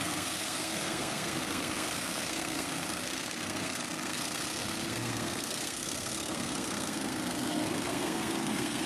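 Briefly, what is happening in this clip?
Several riding lawn mower engines running together, their pitch wavering up and down as they rev and labour against each other in the mud.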